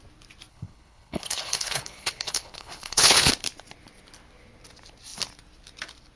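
Foil trading-card booster pack crinkling as it is handled, then torn open with one loud rip lasting about half a second, a little over two and a half seconds in, followed by a few light clicks of cards being handled.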